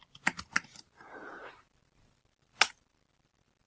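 A few isolated computer keystrokes against near silence: three light clicks in the first second and one sharper click about three seconds in.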